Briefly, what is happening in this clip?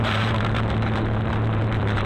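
Off-road 4x4 vehicle's engine running, a loud steady drone heard from on board.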